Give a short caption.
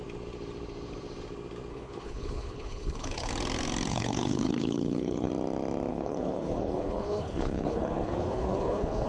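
Suzuki GSX-R600 inline-four motorcycle engine ticking over at a standstill.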